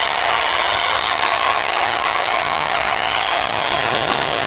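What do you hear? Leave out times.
A large crowd's noise: many voices talking and calling out at once, a steady, dense babble.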